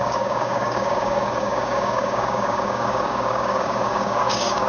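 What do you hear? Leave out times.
Sioux Tools model 2075 valve face grinder running as a valve stem tip is ground down to set installed stem height.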